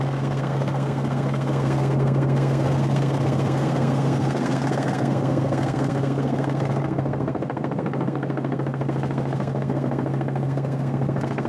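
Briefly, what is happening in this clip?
Helicopter in flight heard from inside the cabin: a steady low drone of rotor and engine, under a rushing noise that rises and falls.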